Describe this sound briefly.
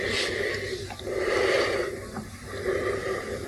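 Loud, raspy heavy breathing.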